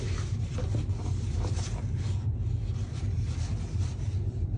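Paper and cardboard packaging being handled, with light, scattered rustling and rubbing over a steady low hum.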